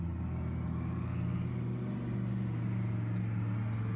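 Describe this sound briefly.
Engines of GT3 race cars, Lamborghini Huracán GT3 V10 and Bentley Continental GT3 twin-turbo V8s, running at low revs as the cars drive slowly past one after another.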